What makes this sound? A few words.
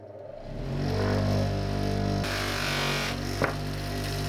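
bench polisher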